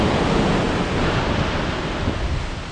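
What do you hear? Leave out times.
Ocean surf.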